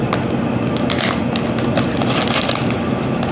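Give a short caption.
Thin plastic foil of a Lego minifigure blind bag crinkling and rustling as it is pulled open and a hand rummages inside, in a stream of small irregular crackles.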